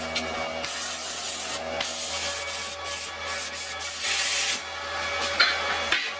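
Stick-electrode arc welding on a steel frame: the arc crackling and hissing, stopping about four and a half seconds in.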